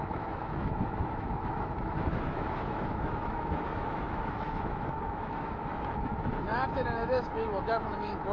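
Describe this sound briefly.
Wind buffeting the microphone over the road noise of a moving vehicle, with a steady whine held through it.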